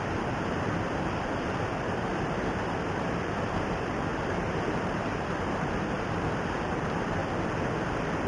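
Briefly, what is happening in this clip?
Steady rush of fast river water pouring over a small concrete weir, an even, unbroken noise.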